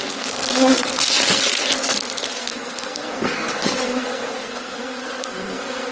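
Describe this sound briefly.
Honeybees buzzing steadily at the hive entrance, a continuous hum.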